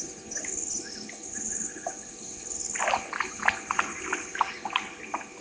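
Night insect chorus of crickets with a fast, even, high pulsing trill. From about two and a half seconds in, a run of short sharp clicks cuts across it, the loudest sounds here.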